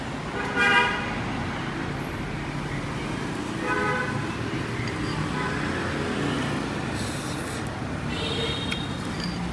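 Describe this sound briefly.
Steady street traffic noise with short vehicle horn toots.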